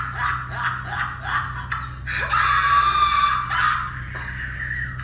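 A young man laughing hard in quick breathy bursts, about three a second, breaking into a long high-pitched squeal of laughter in the middle, then trailing off into scattered snickers.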